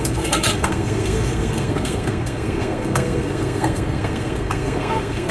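A steel spoon stirring liquid in a stainless steel pot, with a few faint clinks and scrapes of metal on metal over a low steady background.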